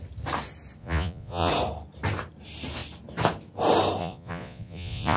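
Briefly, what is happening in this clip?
A man breathing hard.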